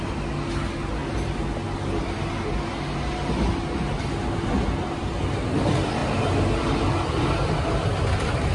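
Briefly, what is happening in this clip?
Sydney C set chopper-controlled electric train heard from inside a moving carriage.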